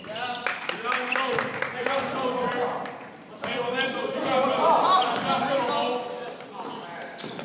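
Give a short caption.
Indoor basketball gym during play: voices of players and spectators echoing in the hall, with a basketball bouncing on the hardwood court.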